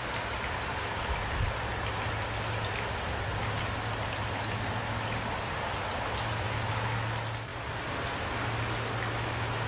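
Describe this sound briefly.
Steady rain falling, an even hiss of drops with a few soft low thumps scattered through it.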